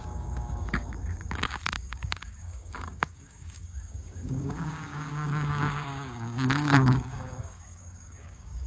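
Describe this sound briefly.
Paper wasps buzzing in flight around their nest.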